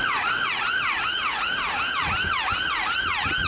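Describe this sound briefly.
Emergency vehicle siren on a fast yelp.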